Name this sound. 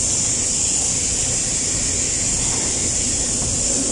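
hiss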